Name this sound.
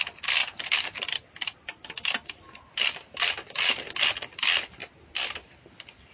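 ratchet wrench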